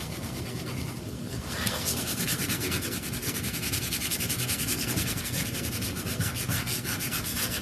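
Wax crayon rubbing on paper in quick, even back-and-forth strokes as red is colored over yellow to mix orange. It is faint, and the strokes become steady about one and a half seconds in.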